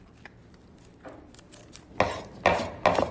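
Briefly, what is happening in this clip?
Chef's knife chopping fresh basil and thyme on a wooden cutting board.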